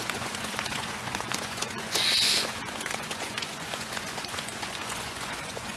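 Steady rain falling, with many drops ticking close by, and a brief louder hiss about two seconds in.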